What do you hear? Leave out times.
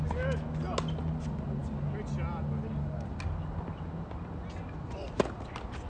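Tennis balls struck by racquets during a doubles point on a hard court.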